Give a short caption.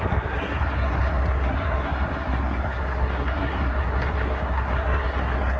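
Semi-truck's diesel engine running as the rig rolls slowly past, a steady low rumble with a faint steady whine above it.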